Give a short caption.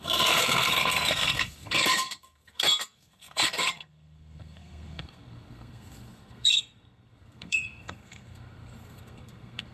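Steel jack stands being pulled out from under a car.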